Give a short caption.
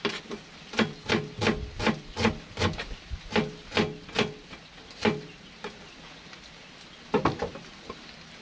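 Kitchen knife chopping red onion on a plastic cutting board.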